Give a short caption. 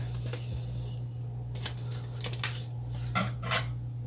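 Paper planner pages and sticker sheets being handled.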